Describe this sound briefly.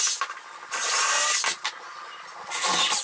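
Wooden boards being handled on a wooden workbench.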